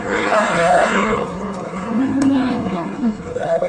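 Several cattle mooing, their calls overlapping. A strong, harmonic-rich moo comes in the first second or so, and a lower, drawn-out one follows from about two to three seconds.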